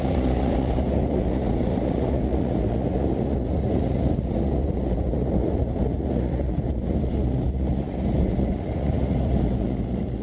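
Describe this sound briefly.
Honda Dominator 650's single-cylinder engine running as the motorcycle rides along, mixed with steady wind rush on a helmet-mounted camera.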